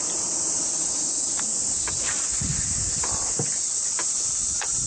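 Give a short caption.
A steady, high-pitched insect chorus from the wooded banks of a summer reservoir, running without a break.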